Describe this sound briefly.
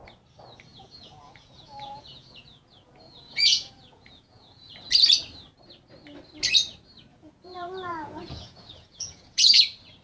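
Lovebird calling, a female calling for the male.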